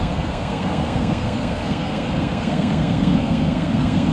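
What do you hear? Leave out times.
River water rushing steadily over a rocky streambed.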